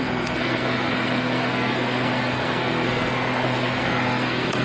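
Pitts aerobatic biplane's engine and propeller running steadily in flight: a constant low drone over rushing air noise. A single sharp click near the end.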